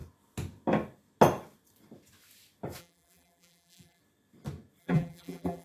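Wooden rolling pin knocking and rolling on a worktop while roti dough is rolled out, irregular thumps with the loudest about a second in and a quick run of knocks near the end.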